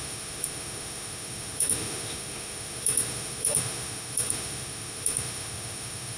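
Computer mouse buttons being clicked: a string of sharp clicks, most in quick pairs, roughly one a second.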